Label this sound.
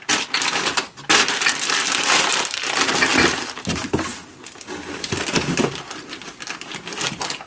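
plastic bag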